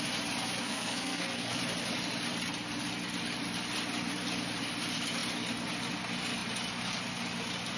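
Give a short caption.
Model railway train running on the layout.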